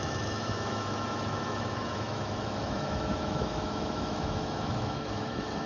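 Vertical milling machine running, its end mill cutting small metal pieces: a steady mechanical hum with several steady tones, and a brief high hiss near the start.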